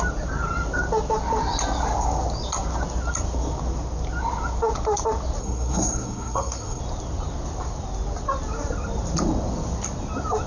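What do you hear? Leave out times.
Chickens clucking now and then in short calls, some in quick pairs, with scattered sharp clicks from close-up chewing of small hard green fruit.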